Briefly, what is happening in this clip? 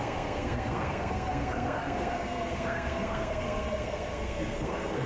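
Kintetsu 80000 series Hinotori limited express train pulling into an underground station platform and slowing: a whine falls steadily in pitch as it brakes, over the steady rumble of wheels on rail.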